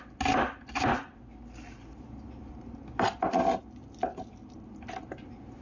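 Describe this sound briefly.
Chef's knife chopping a red onion on a wooden cutting board.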